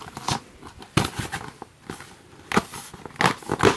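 Plastic DVD cases being handled: a few sharp clicks and clacks, the loudest two close together near the end.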